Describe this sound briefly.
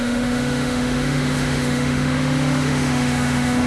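Walker T25i zero-turn mower with its leaf vacuum running: the engine runs steadily with a high, steady whine from the collection blower as it picks up fallen leaves.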